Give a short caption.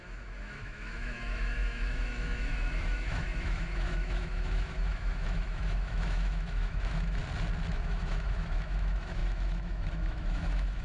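Race car engine running under load, heard onboard with heavy wind and rumble on the microphone.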